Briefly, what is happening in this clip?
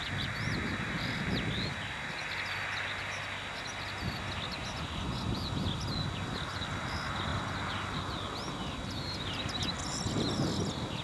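Small birds chirping and twittering continuously over a steady rush of wind on the microphone, with uneven low rumbles from the wind.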